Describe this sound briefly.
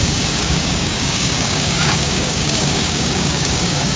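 Chicken thigh steaks sizzling steadily on a large flat-top griddle.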